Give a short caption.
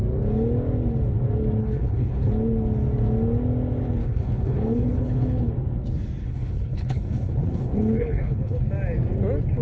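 BMW M4 Competition's twin-turbo straight-six heard from inside the cabin, its revs rising and falling over and over as the throttle is worked through slides on a snow track, over a steady low rumble.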